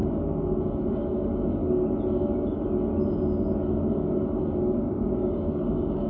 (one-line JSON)
{"title": "Königsheide, Berlin, Deutschland - well, Brunnen 18", "date": "2022-04-30 11:25:00", "description": "Berlin, Königsheide forest, one in a row of drinking water wells, now suspended\n(Sony PCM D50, DIY contact microphones)", "latitude": "52.45", "longitude": "13.49", "altitude": "36", "timezone": "Europe/Berlin"}